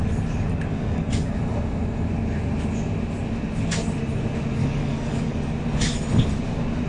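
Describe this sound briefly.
Inside a MAN 18.310 HOCL-NL compressed-natural-gas city bus with a Voith D864.4 automatic gearbox: the engine and drivetrain give a steady low drone.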